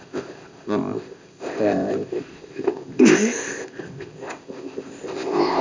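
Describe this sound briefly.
A corgi close to the microphone makes short, irregular grumbles, whines and snuffles, a few of them loud.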